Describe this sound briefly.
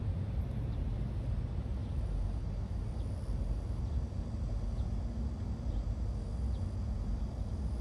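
Steady low rumble of vehicles crossing a double-deck road and subway bridge, with a Seoul Line 7 subway train on the lower deck, heard at a distance with no clear pass-by swell.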